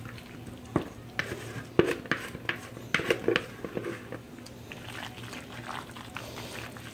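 Spatula scraping a creamy shredded chicken, bacon and ranch mixture out of a mixing bowl into a casserole dish and spreading it: quiet wet squishes with scattered light clicks of the spatula against bowl and dish.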